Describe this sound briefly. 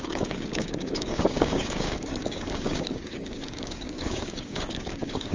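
Bicycle rolling over cobblestones: a steady rumble with a dense, continuous rattle and clatter of the bike and its handlebar phone mount, picked up through the mounted phone.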